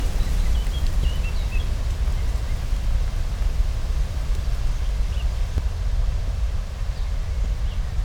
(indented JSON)
{
  "title": "Berlin, Buch, Mittelbruch / Torfstich - wetland, nature reserve",
  "date": "2020-06-19 15:00:00",
  "description": "15:00 Berlin, Buch, Mittelbruch / Torfstich 1",
  "latitude": "52.65",
  "longitude": "13.50",
  "altitude": "55",
  "timezone": "Europe/Berlin"
}